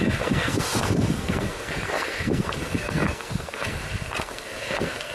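Footsteps on a gravel track at a walking pace, a run of short crunching steps.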